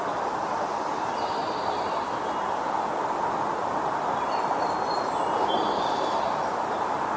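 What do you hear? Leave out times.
Steady outdoor background noise with no clear source, with faint short bird chirps now and then.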